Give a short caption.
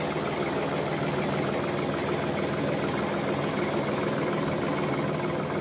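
Heavy farm machine's engine running steadily.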